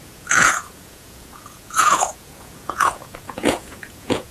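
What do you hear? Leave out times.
A crisp macaron shell bitten and chewed close to the microphone.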